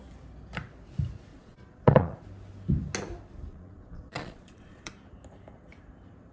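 Scattered light taps and knocks of ceramic ramekins and kitchen utensils handled on a bamboo cutting board, the loudest knock about two seconds in.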